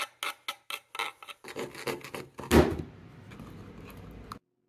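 A stick stirring a thick white mixture in a plastic measuring cup: quick scraping strokes several times a second, then a louder bump, then a steadier rubbing that cuts off suddenly.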